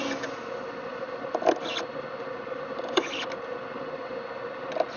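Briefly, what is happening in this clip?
Cordless drill driving screws into a boat seat mount plate.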